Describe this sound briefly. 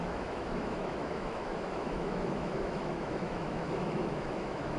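Steady rushing of a swollen river running high and fast after a flood.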